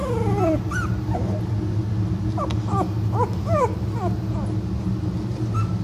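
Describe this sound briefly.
Two-week-old boxer puppies whimpering and squeaking.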